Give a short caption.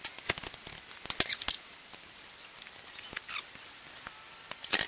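Metal parts of an Allis-Chalmers hay rake being handled and fitted by hand, giving scattered clicks and knocks.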